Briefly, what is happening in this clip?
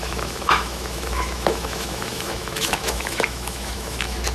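Broth bubbling at a boil in a pot while a wooden spatula stirs it, with scattered clicks and knocks.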